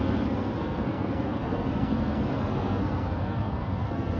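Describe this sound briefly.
Ballast train led by two EMD GP35R diesel locomotives approaching and going by.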